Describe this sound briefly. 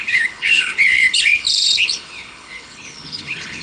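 Small birds chirping and singing in a hedgerow.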